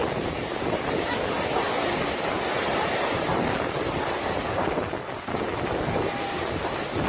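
Hurricane-force wind and heavy rain thrashing palm trees, with strong wind buffeting the microphone. It gusts steadily, easing briefly about five and a half seconds in.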